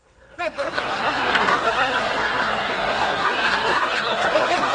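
A crowd laughing, starting about half a second in and holding steady, many voices at once.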